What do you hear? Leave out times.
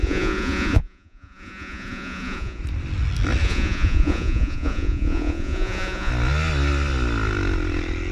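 A 450cc four-stroke motocross bike ridden hard on a dirt track, its engine revving up and dropping back again and again.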